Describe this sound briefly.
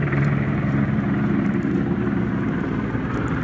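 A motor running steadily with a low hum, with faint scattered crisp clicks of a cat chewing on a rat.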